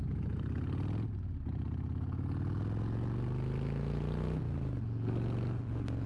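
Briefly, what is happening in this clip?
Harley-Davidson V-twin motorcycle engine heard from the rider's seat.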